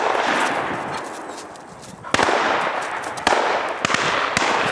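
Shotgun shots at flying pheasants: three loud blasts, the first right at the start, then about two seconds later and a second after that. Each report rolls away in a long fading echo, and a few fainter, more distant shots follow near the end.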